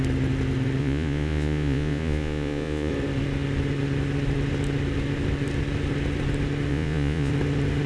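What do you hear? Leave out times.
2009 Honda CBF1000's inline-four engine running steadily under way, with wind noise over the helmet-mounted camera.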